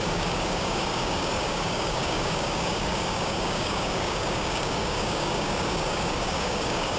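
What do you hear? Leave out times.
Waterfall crashing into a plunge pool: a loud, steady rush of water.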